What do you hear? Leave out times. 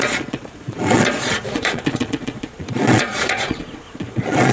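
Kitchen knife cutting vegetables on a cutting board: separate cuts through an onion.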